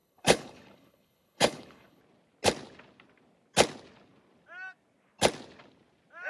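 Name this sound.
rifle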